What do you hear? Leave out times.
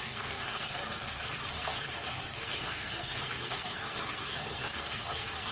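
Tap water running in a steady stream into a ceramic wash basin, splashing into a shallow pool of water in the bowl.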